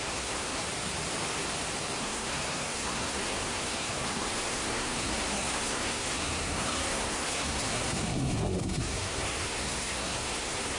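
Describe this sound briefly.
Heavy rain pouring steadily in a thunderstorm, a constant hiss, with low rumbles of thunder.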